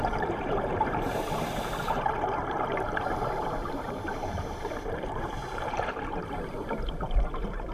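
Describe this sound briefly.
Underwater sound of scuba divers: a steady muffled rushing.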